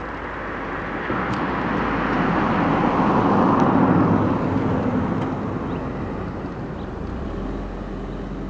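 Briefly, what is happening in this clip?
Firefighting aircraft flying past.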